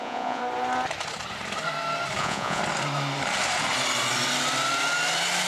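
A race car's engine revving high for about a second, then, after a sudden change, a Mitsubishi Lancer Evolution rally car coming up the course at speed: its engine note shifts and rises as it nears, getting louder from about halfway through.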